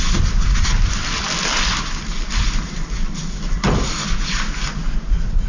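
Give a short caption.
Zips of a Fjallraven Abisko Friluft 2 tent being drawn open in short rasps, with nylon fabric rustling as the side door is opened and pulled back.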